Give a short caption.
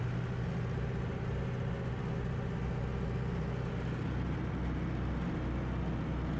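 Massey Ferguson 168 tractor's four-cylinder diesel engine pulling steadily in fourth gear, heard close from the driver's seat.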